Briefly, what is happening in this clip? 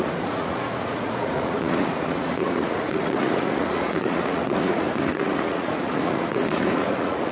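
Aerial fireworks shells bursting one after another.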